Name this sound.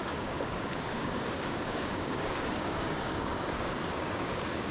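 river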